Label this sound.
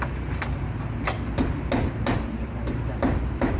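rooster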